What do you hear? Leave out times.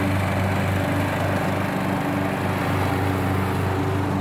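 Riding lawn mower's engine running steadily as it cuts tall grass, a constant low engine hum with its blades engaged.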